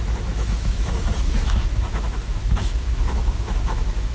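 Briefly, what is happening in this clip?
Pilot Custom 823 fountain pen with a medium 14k gold nib writing on smooth 90 gsm Rhodia paper: faint, continuous nib scratching with scattered small ticks, over a steady low hum.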